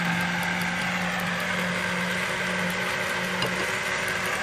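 Countertop blender running steadily, blending apple, banana and spinach with water into a juice.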